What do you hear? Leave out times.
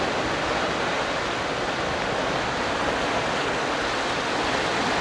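Pacific surf washing in a narrow rocky cove.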